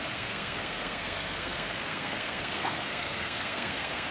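Heavy rain pouring down steadily, an even hiss of falling water.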